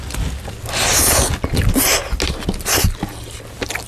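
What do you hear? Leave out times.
Close-miked chewing and biting of crispy fried vegetable spring rolls (lumpia).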